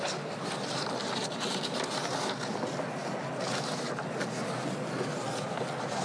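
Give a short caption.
Background noise of a large parliamentary chamber: a steady hubbub with many scattered clicks and knocks.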